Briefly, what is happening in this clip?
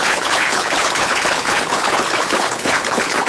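Audience applauding.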